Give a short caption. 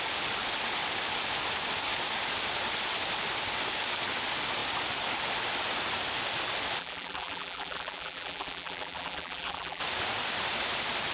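Small waterfall cascading over mossy rocks into a shallow pool: a steady, hissy rush of falling water with little low rumble.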